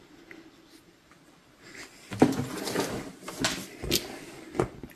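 Cardboard carton of a boxed air fryer being handled and turned over by hand: a run of knocks, scrapes and rubs on the cardboard starting about two seconds in, the first knock the loudest.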